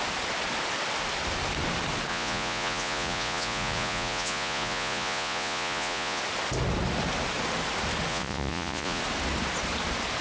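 Steady rain falling on foliage and thatched roofs. A low rumble of thunder swells suddenly past the middle and rises again a couple of seconds later.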